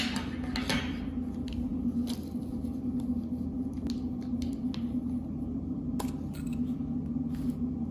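Plastic lip balm tubes clicking and tapping in the hands as they are handled and one cap is pulled off, with a burst of crackling noise about half a second in, over a steady low hum.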